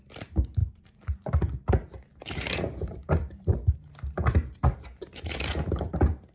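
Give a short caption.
A tarot deck being shuffled by hand: a string of sharp taps and knocks, with two short rustling bursts of cards sliding together.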